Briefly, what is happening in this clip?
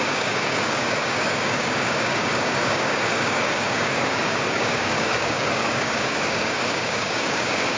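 Heavy rain pouring down in a steady, loud hiss.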